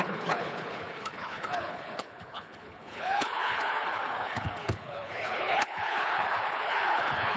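Badminton rally in an arena: sharp racket strikes on the shuttlecock and shoes squeaking on the court over crowd noise, which grows louder about halfway through.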